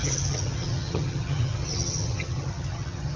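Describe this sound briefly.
Outdoor ambience.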